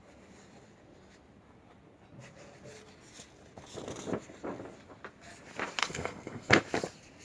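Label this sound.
rustling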